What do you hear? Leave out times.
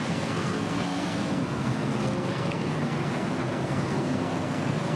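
A pack of dirt-track sport modified race cars running at speed, their V8 engines a loud continuous drone. Several engine notes rise and fall as the cars go round the track.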